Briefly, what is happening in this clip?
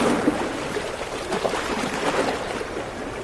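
Small sea waves washing against the waterfront, swelling and ebbing in slow surges.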